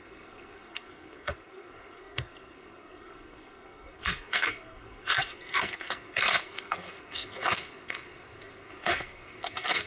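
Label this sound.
clicks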